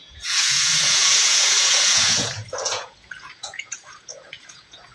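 Kitchen tap running for about two seconds, then stopping, followed by small scattered splashes and drips as diced raw chicken is rinsed by hand in a plastic bowl.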